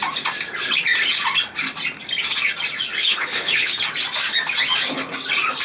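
Small aviary birds chattering and chirping, many quick overlapping calls at once.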